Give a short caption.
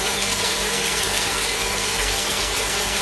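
Salmon steaks and green beans sizzling in olive oil in a frying pan, a steady crackling hiss with a faint hum underneath.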